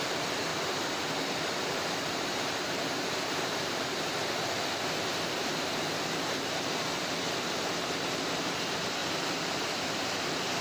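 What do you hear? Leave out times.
Steady, loud rush of running and spraying water from processing-line equipment.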